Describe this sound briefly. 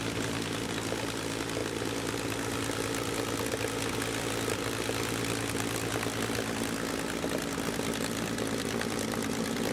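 Rolls-Royce Griffon V12 aero engine of a P-51 Mustang racer running steadily on a ground test run, its propeller turning: the first run of the freshly rebuilt engine.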